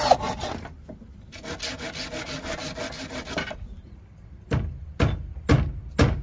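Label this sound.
hand saw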